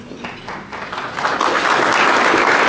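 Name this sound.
audience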